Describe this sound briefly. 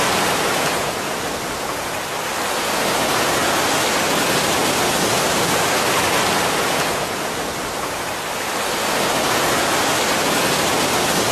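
Surf.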